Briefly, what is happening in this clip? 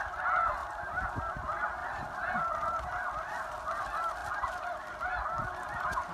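A large mass of snow geese calling at once: a steady, dense chorus of overlapping high-pitched honks.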